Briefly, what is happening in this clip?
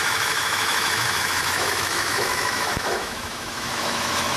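Volkswagen Tiguan 2.0-litre petrol four-cylinder turbo engine idling steadily, heard up close in the open engine bay.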